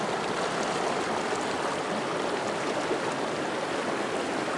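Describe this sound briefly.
Mountain river rapids running high after heavy rain: a steady, even rush of white water over rocks.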